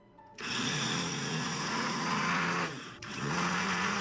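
Electric blender with a small chopper jar pulsed twice, about two and a half seconds and then about a second, its motor spinning up and winding down each time as it grinds soaked chana dal into a coarse batter.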